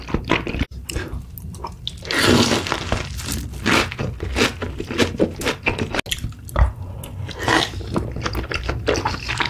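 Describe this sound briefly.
Close-miked wet eating sounds: chewing soft, saucy tteokbokki rice cakes with stretchy cheese, a run of irregular sticky, squishy clicks and smacks.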